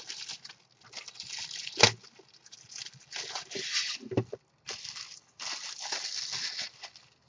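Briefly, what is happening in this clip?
Clear plastic shrink wrap being peeled and torn off a cardboard box, crinkling and crackling in irregular bursts with a few sharp clicks.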